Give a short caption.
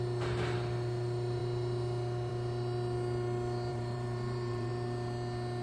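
The 15 hp electric motor and hydraulic pump of an MSI 6030 vertical baler running through an empty dry cycle, giving a steady hum with a few steady tones.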